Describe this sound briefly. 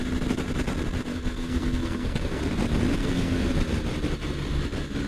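BMW R1250 GS boxer-twin engine heard from the rider's seat while riding, rising in pitch as it accelerates several times, with steadier stretches in between, over a constant rush of wind.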